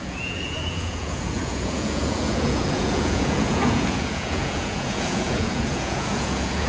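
A road vehicle passes by, its engine rumble and tyre noise swelling to a peak about four seconds in and then easing off.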